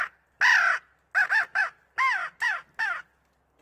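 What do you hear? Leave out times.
Hand-held crow call blown by mouth, imitating crow caws: three long, drawn-out caws.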